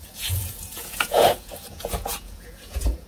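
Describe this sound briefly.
Soft, irregular rustles and pats as handfuls of crumbly dough are dropped into a plastic food processor bowl, with a few light knocks against the bowl.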